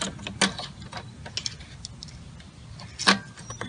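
Light plastic clicks and ticks of a hand working the oil-filler dipstick cap on a Honda GCV160 lawn mower engine, with a sharper click about three seconds in.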